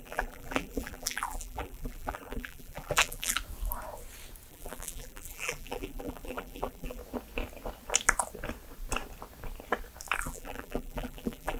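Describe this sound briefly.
A person eating fresh-cream crepe cake close to the microphone: chewing with many small, irregular mouth clicks and wet sounds.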